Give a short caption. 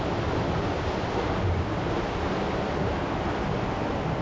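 Steady rush of water around a river rapids raft, with waterfalls pouring beside the channel and wind buffeting the microphone.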